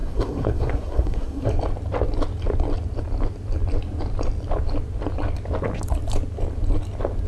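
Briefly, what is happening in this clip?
A person biting and chewing a soft-bun hot dog with coney sauce and mozzarella: wet mouth sounds and small clicks throughout.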